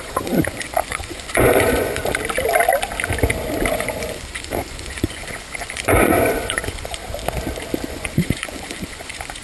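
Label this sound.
water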